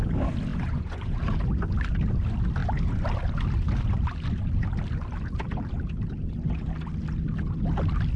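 Water splashing and slapping along the hull of a wooden Selway Fisher 50/50 sailing canoe under way, over a steady rumble of wind on the microphone.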